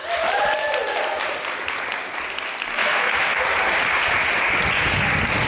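Audience applauding in welcome, light at first and building from about two and a half seconds in.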